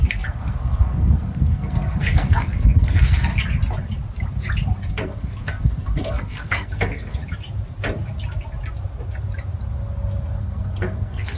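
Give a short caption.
A duck bathing in a tub of water, splashing in several bouts with drips and small slaps of water between them.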